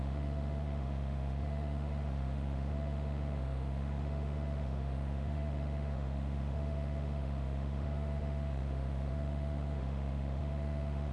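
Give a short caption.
Steady, unchanging drone of a helicopter's engine and rotor heard from on board, a low hum with a steady whine over a hiss.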